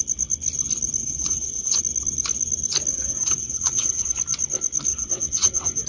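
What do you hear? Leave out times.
A cricket trilling steadily in one high pitch. Under it are soft clicks and smacks of people eating rice by hand from steel plates, with fingers mixing rice and curry, and chewing.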